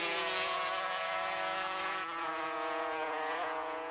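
Racing motorcycle engine holding a steady high note whose pitch sinks slightly in small steps, fading out at the end.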